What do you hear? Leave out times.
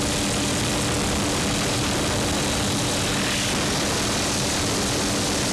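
Helicopter cabin noise: a loud, steady drone of turbine and rotor with a rush of air, a constant low hum running under it.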